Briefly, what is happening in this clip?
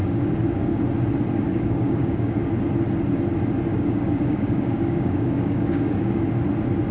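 Steady low drone of a Boeing 777-200ER's turbofan engines and rushing air, heard inside the cabin at a window seat over the wing during descent.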